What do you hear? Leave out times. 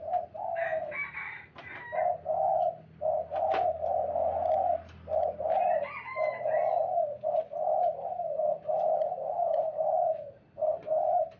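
Several spotted doves cooing. Their short, repeated coos overlap in a near-continuous chorus with only brief gaps.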